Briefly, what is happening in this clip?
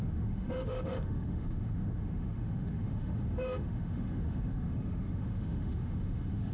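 Steady engine and road rumble inside a moving car, with short horn beeps over it.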